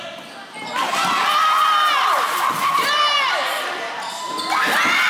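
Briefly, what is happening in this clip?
A basketball bouncing on a hardwood gym floor during play, with players and spectators shouting loudly over it.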